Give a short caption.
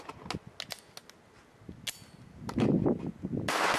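AR-15-style semi-automatic rifle firing fast strings of shots. Between the strings come stretches of slower single shots.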